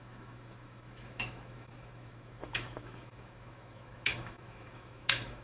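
Five short, sharp clicks, unevenly spaced about a second apart, over a faint steady low hum in a quiet room.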